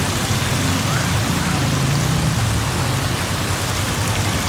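Steady rushing noise of pool water, with a low hum underneath.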